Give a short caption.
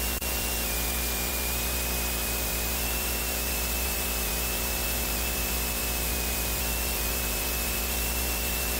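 Steady electrical mains hum and hiss from the sound system.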